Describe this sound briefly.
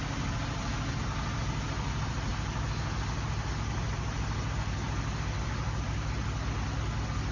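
Engine of an HF120W water well drilling rig running steadily at a constant speed, a continuous low mechanical drone with no change in pitch or level.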